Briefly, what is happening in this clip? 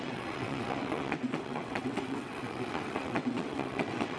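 An Odakyu Line stainless-steel electric commuter train passing over a level crossing, its wheels clattering over the rail joints in a dense run of clicks.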